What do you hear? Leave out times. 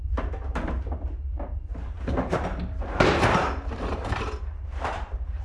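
Kitchen cabinet doors and drawers being opened and shut and kitchenware being handled: about fifteen sharp wooden knocks and clatters at an uneven pace.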